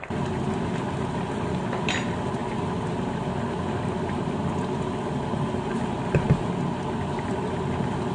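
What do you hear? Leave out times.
Sauce with pork ribs boiling hard in a wide stainless steel pan, bubbling steadily, with a few knocks of a wooden spoon against the pan as it is stirred.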